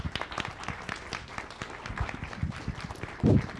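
Audience applauding at the end of a talk, a steady patter of hand claps, with one brief louder sound near the end.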